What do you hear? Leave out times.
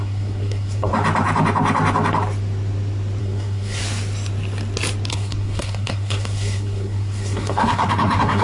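A coin scratching the latex coating off a Mega Cashword scratchcard in two bursts of quick rubbing strokes.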